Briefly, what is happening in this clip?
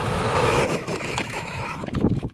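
Diesel engines of a JCB 3DX backhoe loader and a Sonalika tractor running at work.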